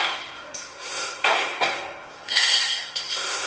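Two people slurping instant ramyeon noodles: about six short, noisy slurps in quick succession.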